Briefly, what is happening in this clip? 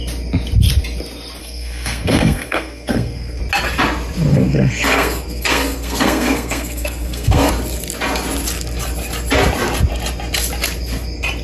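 Scattered light clinks and taps of a metal spoon and a plastic spoon against a plastic tub, its lid and the tabletop while sugar is spooned over a baked cake.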